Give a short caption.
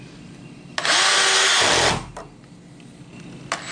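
Cordless drill driving a wood screw into a wooden brace, its motor whining in two runs.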